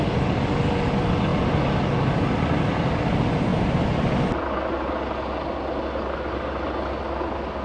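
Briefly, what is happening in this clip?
Steady low outdoor rumble, engine-like, as of distant vehicles, with abrupt changes in tone at several edits.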